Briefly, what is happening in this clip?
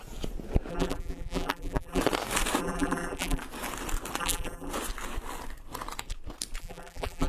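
Shaved ice being crunched and chewed: a dense, continuous run of crisp crunches.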